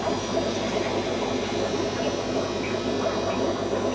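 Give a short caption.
Aquarium pump humming steadily, a constant electric buzz.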